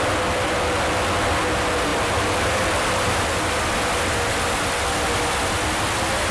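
Supercharged small-block V8 of a modified mini pulling tractor running flat out under load as it drags a weight-transfer sled, a loud, steady, unbroken engine noise.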